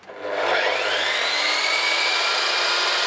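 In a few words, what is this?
mitre saw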